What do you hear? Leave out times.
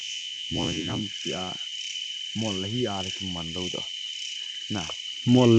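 A steady, high night-time insect chorus of crickets, with a continuous shrill tone and a fast pulsing trill. A man's low voice talks over it in short runs of syllables.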